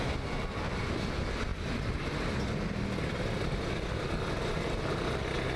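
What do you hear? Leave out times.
Kawasaki Ninja 150 two-stroke single-cylinder motorcycle engine running under way, its pitch climbing several times as it revs up through the gears, over a steady rush of wind and road noise on the microphone.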